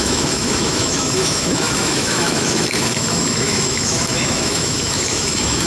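Outdoor ambience with a steady high-pitched insect drone throughout, and a single sharp click about halfway through.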